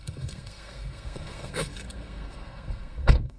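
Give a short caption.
Inside a Volkswagen car: scattered clicks and knocks over a low rumble as the driver gets out.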